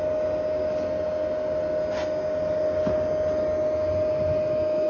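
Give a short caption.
Dahua NVR's cooling fans running uncleaned with a loud, constant whirring and a single steady whine over it: the noise of dusty fans before cleaning.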